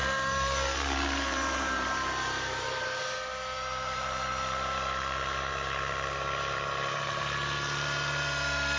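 Two-stroke nitro glow engine and rotor blades of an XLPower Specter 700 Nitro radio-controlled helicopter running hard in flight. The pitch bends as it passes close near the start, it grows a little quieter in the middle as it flies off, and it gets louder again toward the end as it comes back.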